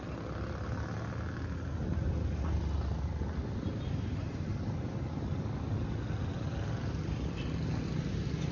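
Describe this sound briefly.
Street traffic.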